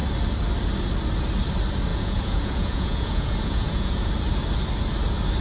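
Steady low rumble and hiss inside the cabin of a parked car with its engine running, with no distinct events.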